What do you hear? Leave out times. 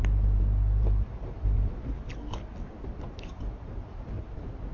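Close-up eating sounds: crisp crunchy bites and chewing of crispy fried chicken.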